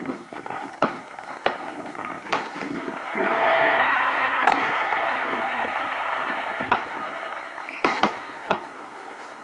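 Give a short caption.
Aerial firework shells bursting at a distance.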